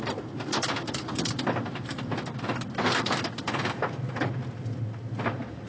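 Small hailstones hitting the windshield and roof of a moving vehicle: scattered, irregular sharp ticks, a few a second at most, over the steady low hum of the vehicle driving.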